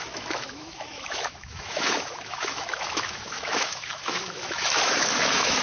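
Muddy shallow water splashing and trickling as bamboo fishing baskets are worked through it, with scattered small splashes and a louder rush of water about five seconds in.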